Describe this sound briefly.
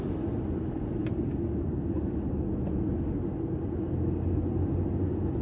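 Car driving, heard from inside the cabin: steady low engine and tyre noise.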